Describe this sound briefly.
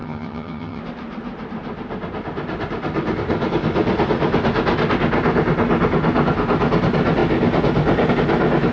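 Taff Vale Railway 0-6-2 tank locomotive No. 85 working a passenger train under steam, its exhaust beating rapidly.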